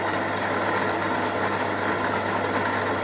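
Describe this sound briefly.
Milling machine running an end mill through a small metal block, the slide valve for a model steam engine: a steady motor hum under a continuous cutting noise.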